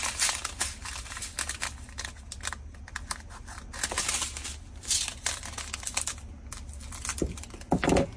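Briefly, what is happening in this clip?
Small plastic bags of diamond-painting resin drills crinkling and being torn open, with light clicks and rattles of the tiny beads and plastic bottles.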